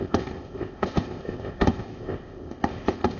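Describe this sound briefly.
Fireworks display.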